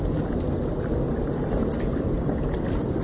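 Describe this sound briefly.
Shallow river water running over rocks close by, with wind rumbling on the microphone.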